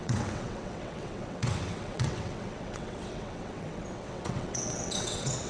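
A basketball bounced a few times on a hardwood gym floor, with separate thuds echoing in the large hall. Near the end come several short, high-pitched sneaker squeaks on the court.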